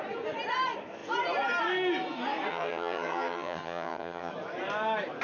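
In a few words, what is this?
shouting voices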